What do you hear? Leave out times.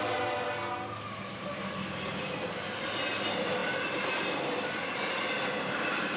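Norfolk Southern freight locomotive's air horn sounding one long blast.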